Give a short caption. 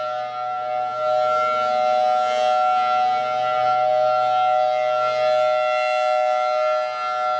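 Federal Signal Thunderbolt 1000T outdoor warning siren sounding a steady alert, holding two close tones that swell and fade in loudness as the horn rotates.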